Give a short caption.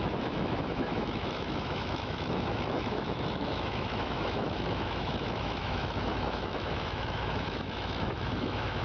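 The V12 diesel engine of a DT-30P Vityaz articulated tracked amphibious vehicle running steadily as the vehicle drives off the bank into the water.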